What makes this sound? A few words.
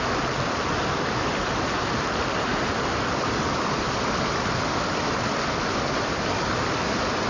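stream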